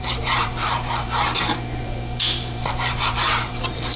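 Chef's knife slicing through raw chicken breast on a plastic cutting board: faint scraping strokes, with a few light knocks of the blade on the board.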